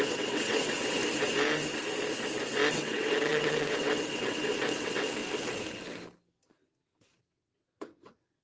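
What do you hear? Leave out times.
Electric mixer-grinder running with a small stainless steel jar clamped on, grinding steadily with a motor whine.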